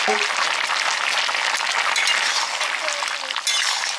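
Bottle gourd and shrimp curry bubbling and sizzling in a metal pot, a steady crackling hiss, with a few sharp clinks of a metal spatula against the pot in the second half.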